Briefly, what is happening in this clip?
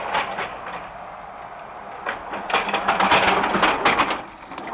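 Wooden car of a homemade backyard roller coaster rolling on its pipe-rail track, the wheels rumbling and clattering over the wooden supports. It is loudest in three spells.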